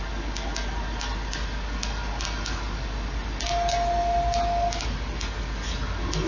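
BMW E64 audio system's loudspeaker test tone: one steady mid-pitched beep a little over a second long, about three and a half seconds in. Light ticking clicks are scattered throughout, and a low hum rises in the last second.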